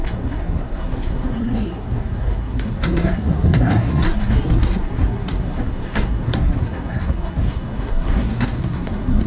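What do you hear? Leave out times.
Duquesne Incline funicular car running down its cable-hauled track, heard from inside the car: a steady low rumble with frequent rattles and clicks.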